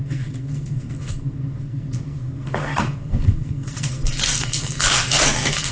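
Foil wrapper of a Topps Chrome Match Attax trading-card pack crinkling and tearing as it is ripped open by hand. The crackling starts about two and a half seconds in and is loudest about four and a half seconds in.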